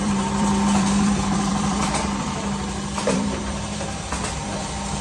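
Workshop machinery driven by an electric motor, running with a steady hum that drops away about two seconds in. A few faint clicks and knocks are heard.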